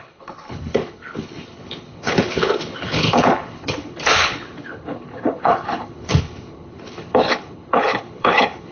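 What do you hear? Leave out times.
A pry bar scraping and levering a nailed wooden carpet strip off a wooden stair tread, in irregular short scraping and knocking strokes.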